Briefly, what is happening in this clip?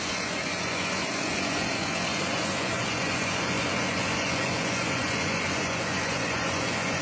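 Steady din of heavy machinery at work: the diesel engine of a Hyundai 330 excavator running, with a low hum and constant mechanical noise from the stone mill, unbroken throughout.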